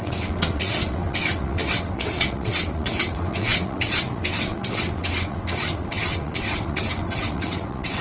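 Skin being scraped off a young green papaya with a blade in short, repeated peeling strokes, about two or three a second.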